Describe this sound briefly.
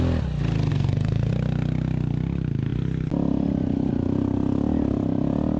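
A dirt bike engine revving up and down as it climbs past close by.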